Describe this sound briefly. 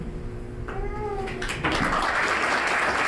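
An audience applauding.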